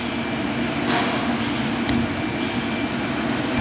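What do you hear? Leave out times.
A flat-bladed kamaboko knife scraping and smearing pink fish paste over a kamaboko and across a plastic cutting board in several swishing strokes, with a few sharp clicks of the blade against the board. A steady background hum runs underneath.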